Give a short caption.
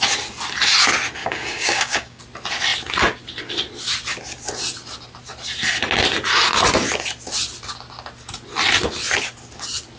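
Pages of a softcover photo book turned by hand.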